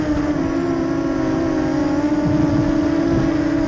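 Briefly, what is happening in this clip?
Small FPV quadcopter's brushless motors and propellers whining close to the onboard camera.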